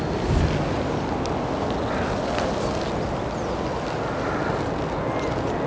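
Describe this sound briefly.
Outdoor ambience of steady wind noise.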